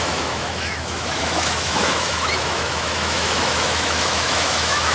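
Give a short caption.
Small waves breaking and washing up onto a sandy shore.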